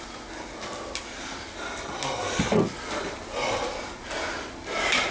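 Handling noise of a camera being picked up and moved: rubbing and knocking that builds in the last second or so. Before it come scattered rustles, a sharp click about half a second in and a thump near the middle.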